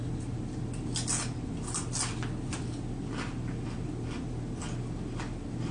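Close-up crunching of a Ruffles sour cream and onion potato chip being bitten and chewed, with the loudest crunches about a second and a half and two seconds in, then softer crunching as the chewing goes on.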